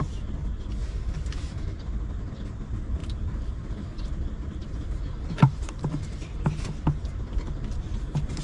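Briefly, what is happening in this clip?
Newborn puppies suckling at their mother.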